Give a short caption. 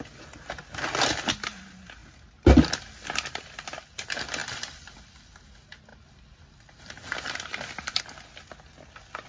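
A plastic noodle packet crinkling as it is handled and lifted from a cardboard box, in several separate bursts of rustling.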